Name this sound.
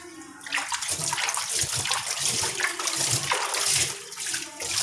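kitchen tap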